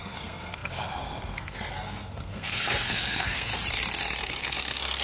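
Toy remote-control truck's electric motor and plastic gears running, a steady mechanical noise that starts suddenly about two and a half seconds in.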